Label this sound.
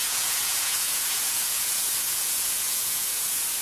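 sizzling food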